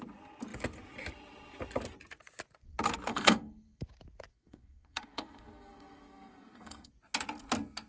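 A cassette being loaded into Deck 1 of a Technics RS-TR373 cassette deck: plastic handling noise as the door is opened and the tape is put in, with loud plastic clacks about three seconds in. Near the end come a few sharp clicks as the door is pushed shut.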